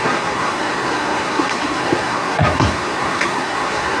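Two sharp knocks close together about two and a half seconds in, from a glass dipping bowl being set down on a wooden table. A few faint small clicks come before and after them.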